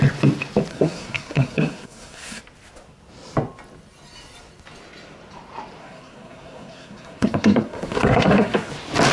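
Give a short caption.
Wooden rolling pin rolling pie-crust dough on parchment over a wooden counter, with scattered knocks and taps.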